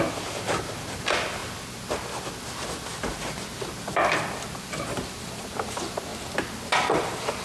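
Scattered light clicks and knocks from hands handling plastic trim and wiring harnesses inside a car's interior, with sharper clicks about a second in, near four seconds in and near the end.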